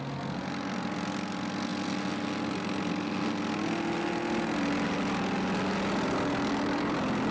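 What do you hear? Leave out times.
M113 tracked armoured personnel carriers driving past, engines running. One passes close and loud.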